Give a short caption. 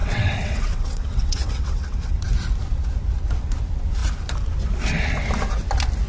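Gloved hands working on a car engine's ignition coils and connectors: scattered sharp plastic clicks and knocks with short bouts of rustling and scraping.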